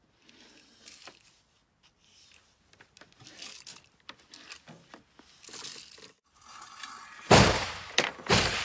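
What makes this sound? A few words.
brass casings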